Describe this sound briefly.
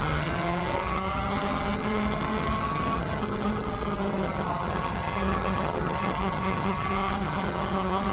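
Onboard sound of a 125cc two-stroke racing kart engine at full race pace, its pitch climbing along each straight and falling away under braking for the corners, several times over.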